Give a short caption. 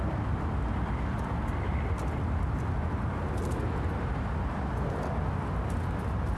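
Steady outdoor rumble of distant road traffic.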